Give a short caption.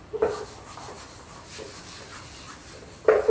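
Whiteboard eraser wiping marker writing off the board.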